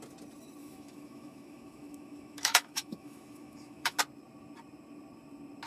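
Camera handling noise: a few sharp clicks and taps, coming in close pairs, over a steady low hum.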